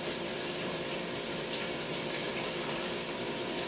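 Steady sizzling hiss of thin-sliced steak frying in a skillet, with a few faint crackles, over a low steady hum.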